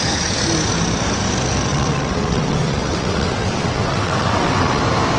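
Steady outdoor background noise: a wash of distant road traffic and engines, with no single clear event.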